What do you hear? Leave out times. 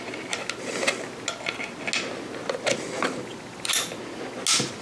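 Small metal clicks and taps of a revolver's crane and cylinder being handled and fitted back into the frame, scattered irregularly.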